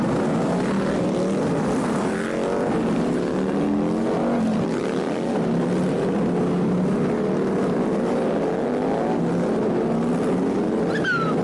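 Motorcycle engines running on the road, their pitch slowly rising and falling as speed changes.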